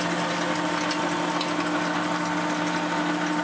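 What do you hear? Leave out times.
Tractor-mounted Valentini FR shredder running, its rotor grinding brush and roots.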